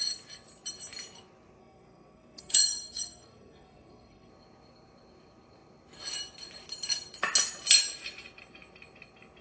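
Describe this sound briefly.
A metal spoon clinking and clattering on a ceramic tile floor as an African grey parrot picks it up and knocks it down with its beak.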